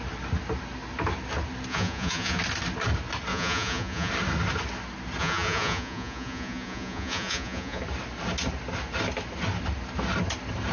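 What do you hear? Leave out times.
A wooden block being slid, pressed and set down on a cedar guitar top: scattered light knocks and clicks.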